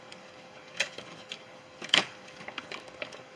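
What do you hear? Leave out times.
Clear plastic door shield crinkling and crackling in irregular clusters of sharp clicks as it is pulled away from its rubbery sealant.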